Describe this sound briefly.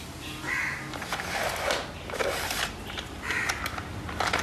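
Plastic rotating candy box being twisted open by hand, its petal-shaped trays swinging out with plastic rustling and clicking.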